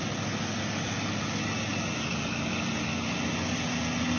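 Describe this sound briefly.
Diesel engines of a heavy wheeled machine and the log-laden truck it is towing uphill, working under load.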